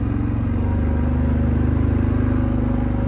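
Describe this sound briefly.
Quad bike (ATV) engine running steadily as it is ridden along.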